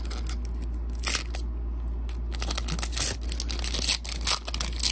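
Foil booster-pack wrapper being torn open and crinkled by hand: a run of sharp crackles and rustles, busiest in the second half.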